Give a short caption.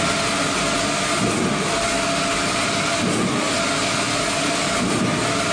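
Large-format inkjet printer printing, its print-head carriage sweeping back and forth across the media.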